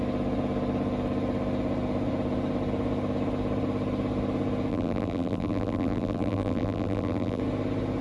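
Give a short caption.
1958 Kenworth truck's engine pulling the truck along the road on a test drive after a head gasket replacement, running smoothly.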